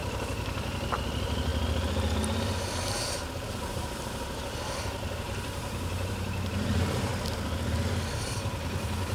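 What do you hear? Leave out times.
Motorcycle engine running at low speed, heard from the rider's seat, its low rumble swelling now and then as the throttle opens and closes.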